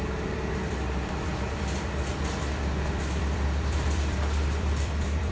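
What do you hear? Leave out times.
City transit bus driving along, heard from inside the passenger cabin.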